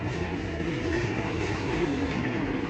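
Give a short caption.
R142A subway car running fast through a tunnel, heard from inside the car: a steady, loud rumble of wheels on rail.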